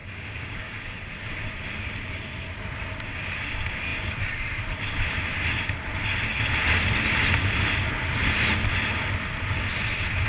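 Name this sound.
skis on snow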